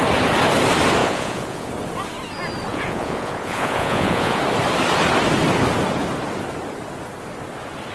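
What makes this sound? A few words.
waves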